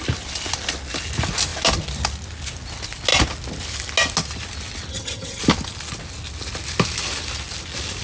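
Scattered clicks and knocks of marinated pork cheeks being handled and pushed onto a skewer for grilling, with two sharper knocks near the middle.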